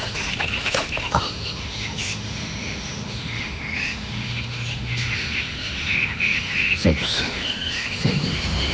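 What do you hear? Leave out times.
Small birds chirping and singing continually in the reeds around a pond.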